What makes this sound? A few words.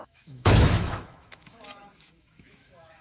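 tennis racket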